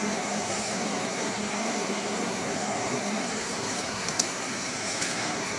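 Steady whir of a laser marking machine's cooling fan, with an even low hum and a few faint high clicks in the second half.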